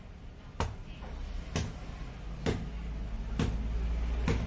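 A large knife chopping into a coconut, five sharp strikes about a second apart, with the nut turned between blows. A low steady rumble runs underneath and grows louder toward the end.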